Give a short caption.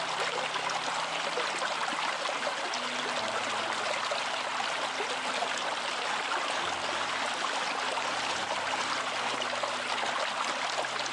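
Stream water running steadily, a continuous rushing babble.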